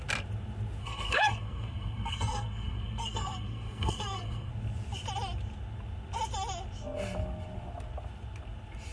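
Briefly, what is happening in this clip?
Steady low road and engine rumble inside a moving car's cabin.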